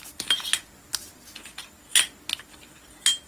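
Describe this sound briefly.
Abu Garcia Ambassadeur 2500C baitcasting reel being worked by hand.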